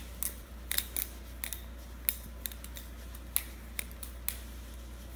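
BRS Barebone 2.0 balisong (butterfly knife) being flipped: its handles and blade click and clack in quick, irregular strokes, about a dozen light clicks.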